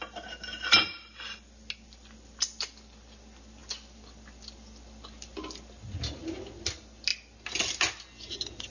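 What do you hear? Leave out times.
An air fryer's plastic basket being pulled out and handled, with scattered clatters and knocks of the basket and kitchen utensils over a steady low hum.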